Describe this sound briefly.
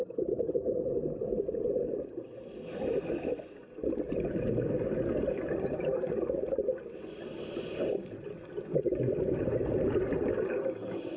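Scuba diver breathing through a regulator underwater.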